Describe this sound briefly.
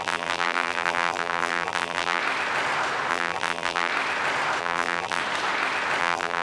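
Steady, unbroken applause from many hands clapping.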